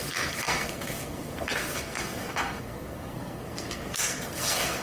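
Short scuffs and rustles of things being handled, about seven in all, spread over a few seconds; the sharpest comes a little past four seconds in.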